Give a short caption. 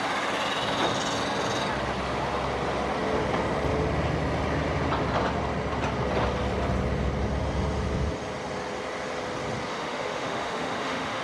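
Matador crawler excavator's diesel engine running, pulling harder for long stretches as it digs and swings, with hydraulic whine.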